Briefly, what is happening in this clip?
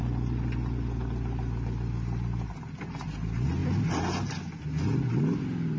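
Late-1960s Chevrolet pickup's engine idling.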